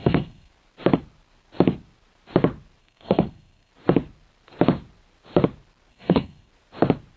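A soft knock repeating evenly about every three-quarters of a second, a steady slow beat with silence between the hits.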